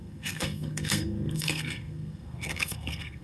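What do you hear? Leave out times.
Glossy photo cards being handled.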